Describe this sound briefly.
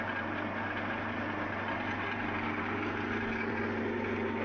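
Axminster AS609 belt and disc sander running with nothing on it: a steady electric-motor hum under an even whir from the belt and disc.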